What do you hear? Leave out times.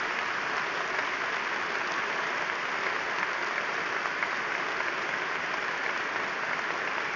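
A large audience applauding steadily.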